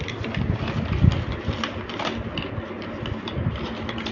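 Irregular light clicks, taps and soft knocks of paper number cards on wooden craft sticks being handled and leafed through.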